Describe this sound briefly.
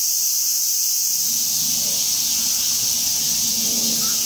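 Cicadas singing in chorus, a steady high-pitched buzz, with a crow cawing now and then.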